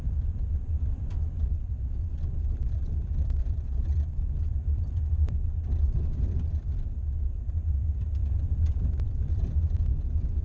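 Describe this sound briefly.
Steady low rumble inside a van's cabin as it drives slowly on a smooth dirt road: engine and tyre noise, with a few faint ticks now and then.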